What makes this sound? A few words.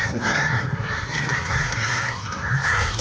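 crow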